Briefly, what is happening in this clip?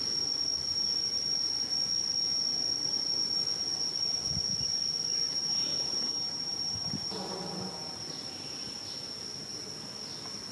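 Insects droning outdoors: one steady high-pitched tone that holds throughout.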